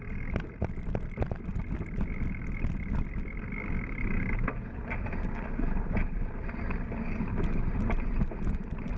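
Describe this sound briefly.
Mountain bike rolling over a dirt trail: steady rumble of tyres on dirt and wind on the microphone, with frequent small rattles and knocks as the bike bounces over bumps.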